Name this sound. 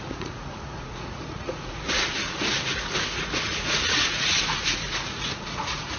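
paper napkin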